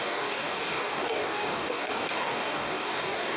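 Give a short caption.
Scattered sharp clicks and knocks of fishing gear being handled and set in place on a plastic crate, an aluminium pole among it, over a steady background hiss.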